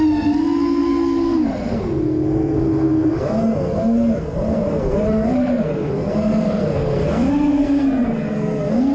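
FPV quadcopter's electric motors whining, holding one pitch for the first couple of seconds, then swooping up and down about once a second as the throttle changes.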